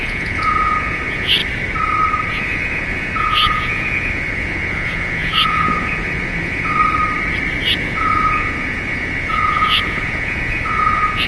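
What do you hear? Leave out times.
Night nature ambience: a steady high insect drone.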